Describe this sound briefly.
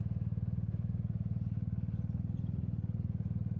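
Motorcycle engine running steadily at low speed during a slow ride.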